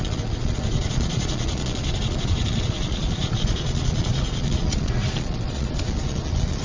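Colored pencil shading on paper: quick, even back-and-forth strokes scratching over the sheet.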